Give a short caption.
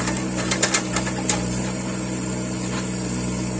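Hitachi Zaxis 19U mini excavator's diesel engine running steadily as the machine works, the low end dipping briefly a few times.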